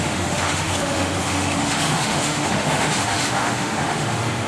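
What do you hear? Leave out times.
Link-Belt 210 excavator's diesel engine running steadily under hydraulic load while its bucket crushes and breaks concrete and wood rubble, with continual crunching and cracking.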